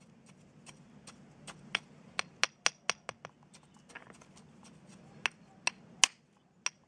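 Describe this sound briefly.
Steel paving hammer tapping small cobblestones into a sand bed.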